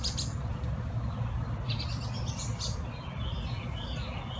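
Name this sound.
bird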